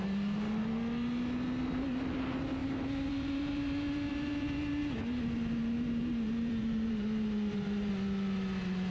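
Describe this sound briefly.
BMW S1000RR's inline-four engine running under way, its pitch rising and falling with the throttle, with a couple of sudden small drops in pitch.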